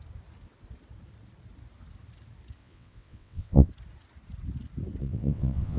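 Crickets chirping steadily in regular high pulses, about three a second. A single sharp low thump about four seconds in, then a low rumbling noise that grows toward the end.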